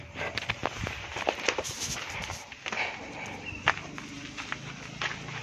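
A person's footsteps on dry, leaf-strewn dirt, with irregular scuffs and light knocks from the phone being handled, after one sharp knock at the start.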